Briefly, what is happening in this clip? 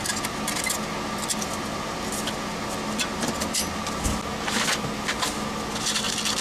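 Small metal parts and aluminium panels clicking and rattling as they are handled on a workbench, in scattered bursts, over a steady background hum.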